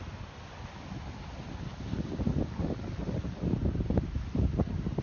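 Wind buffeting the microphone in irregular gusts, growing stronger about one and a half seconds in.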